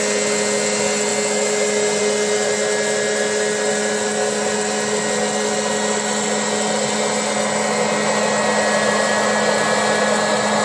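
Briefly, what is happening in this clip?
Suntec POP-8618 hot-air popcorn maker running: its blower motor gives a steady whine over the rush of hot air.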